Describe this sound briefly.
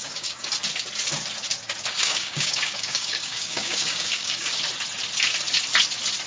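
Shower water running and spraying onto a person.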